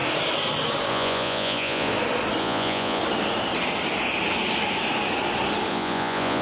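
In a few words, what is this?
go-kart engine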